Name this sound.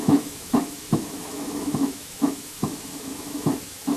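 drum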